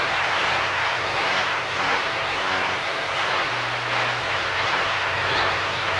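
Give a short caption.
CB radio receiver giving a steady hiss of static on channel 6 (27.025 MHz), an open channel with no station coming in, over a steady low hum.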